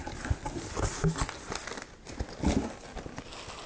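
Packing paper crinkling and a cardboard box rustling as hands rummage inside it, with scattered small clicks and knocks.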